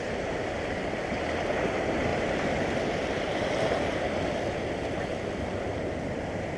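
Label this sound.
ocean waves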